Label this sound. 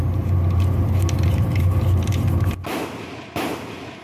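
pistol parts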